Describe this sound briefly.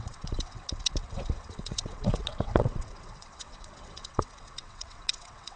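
Underwater sound of moving water, with many scattered clicks and pops and an uneven low rumble.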